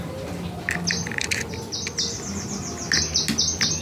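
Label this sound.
bird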